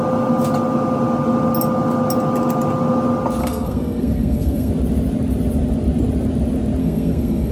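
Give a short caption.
Steady background hum with a couple of steady tones, and a few faint clicks of small metal parts being handled.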